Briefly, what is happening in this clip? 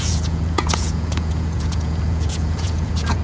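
Tennis ball struck by a racket on volleys.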